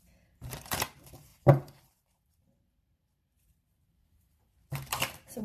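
Tarot cards being handled and shuffled by hand: a short rustle of cards about a second in, then a sharp snap of the deck. After a pause, more card rustling starts near the end, followed by a spoken word.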